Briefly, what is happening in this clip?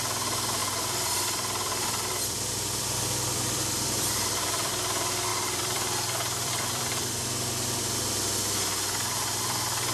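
Electric belt grinder running steadily, with spells of grinding as a steel axe head is pressed against the moving belt.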